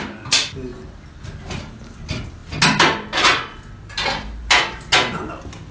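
About eight sharp knocks or strikes, unevenly spaced over several seconds, some coming in quick pairs, with a low rumble between them.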